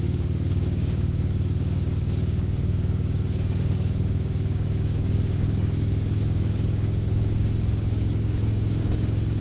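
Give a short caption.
Harley-Davidson Street Glide's V-twin engine running steadily at cruising speed, heard from on the motorcycle.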